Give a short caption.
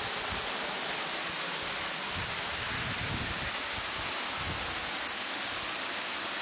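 Steady, dense hiss of a waterfall: a thin curtain of water falling from a rock overhang and splashing below. Occasional short low buffets sit under it.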